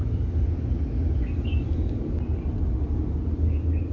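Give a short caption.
Steady low background rumble, with a few faint, short high chirps from birds now and then.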